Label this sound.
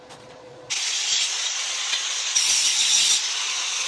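angle grinder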